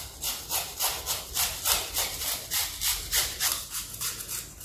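Pickled gherkin grated on a flat metal hand grater into a glass bowl: a rapid run of scraping strokes, about three a second, stopping near the end.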